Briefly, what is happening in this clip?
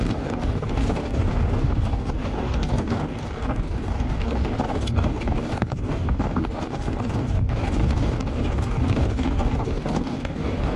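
Mountain bike descending a steep, loose dirt trail at speed: tyres rolling and skidding over loose dirt and rocks, with frequent knocks and rattles from the bike over bumps. Steady wind rush on the camera microphone throughout.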